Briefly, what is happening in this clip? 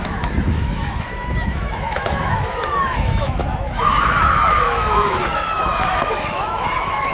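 Voices of players and spectators around a softball field.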